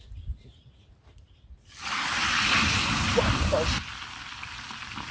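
Fire in a rusty metal drum stove flaring up with a sizzling hiss that starts suddenly about two seconds in, is loudest for a couple of seconds, then drops to a lower steady sizzle.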